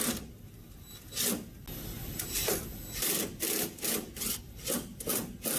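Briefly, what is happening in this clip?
Steady low rumble of mechanical-room equipment, with scattered scraping and tool-handling noises from work on a pneumatic receiver controller in a control panel.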